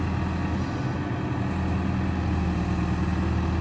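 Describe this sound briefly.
Caterpillar 444 backhoe loader's diesel engine running steadily while the backhoe arm is worked, its low note dipping and rising a few times under hydraulic load. A few sharp knocks from the moving arm come through over the engine.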